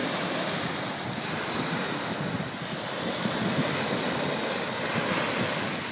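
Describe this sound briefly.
Small sea waves breaking and washing up a sandy beach.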